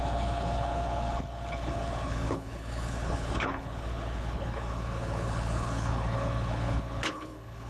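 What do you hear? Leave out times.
Walking excavator's diesel engine running steadily while it digs, with hydraulic whine as the boom and bucket move and a few brief clunks.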